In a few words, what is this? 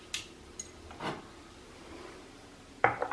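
pouring water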